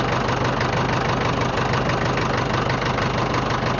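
1957 McCormick International B250 tractor's four-cylinder diesel engine running steadily, with a fast, even knock of its firing.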